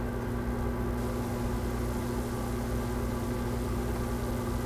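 Steady low electrical hum with several constant tones and a faint hiss, unchanging throughout.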